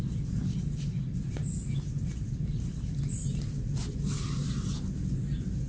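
Steady low background hum with a few faint soft rustles, and two brief high chirps about one and a half and three seconds in.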